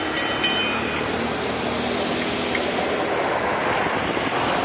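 Freight train's autorack cars rolling along the track and moving away. There are a few sharp wheel clicks in the first second, then a steady rolling rumble.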